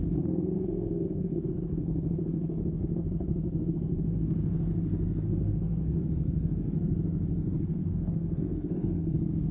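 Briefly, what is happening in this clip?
Honda CBR1000RR's inline-four engine running at steady cruising revs while riding, its note shifting a little in pitch as the throttle changes, over a faint rush of road and wind noise.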